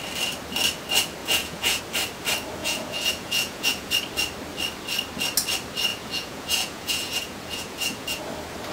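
Colonial General safety razor scraping through lathered stubble in quick short strokes, about three a second, during the second pass of a wet shave. The strokes stop about a second before the end.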